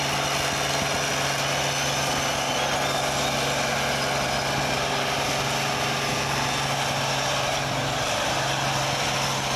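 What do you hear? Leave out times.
Turbocharged International Harvester diesel tractor engine idling hitched to a pulling sled.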